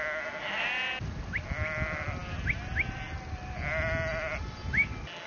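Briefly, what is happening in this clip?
A mixed flock of sheep and goats bleating, many calls overlapping one after another. A few short rising squeaks come in between the calls.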